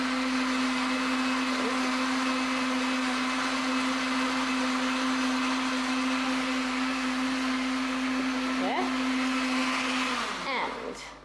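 Countertop electric blender running steadily, puréeing strawberries into a drink mixture, then switched off near the end.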